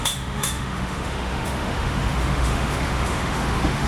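A steady low engine rumble, with a few faint short high chirps or clinks above it.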